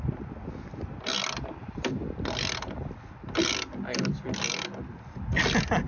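Screwdriver working a steel door-hinge bolt on a Land Rover Defender 90, with a short burst of ratcheting clicks about every half second as the handle is turned. The bolt spins in place rather than coming undone.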